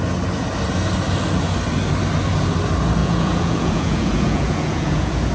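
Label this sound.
traffic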